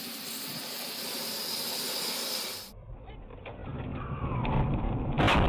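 A fire hose hissing as it sprays water onto a burning truck for about three seconds, then truck and road noise from a dashcam, rising to a loud crash with sharp impacts about five and a half seconds in.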